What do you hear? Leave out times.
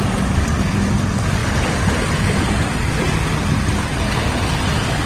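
Small waves washing steadily onto a sandy shore, with wind noise on the microphone.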